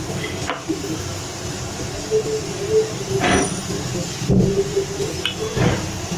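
Wooden rolling pin working paratha dough on a hard worktop, with a handful of knocks and taps as the pin is rolled, set down and picked up; the loudest knock comes a little past the middle. A steady low hum runs underneath.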